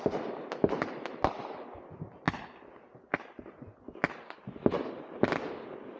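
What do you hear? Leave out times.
Small consumer firework cakes firing.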